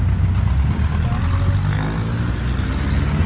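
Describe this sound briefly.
Jeepney engines running close by in slow traffic, a low steady rumble.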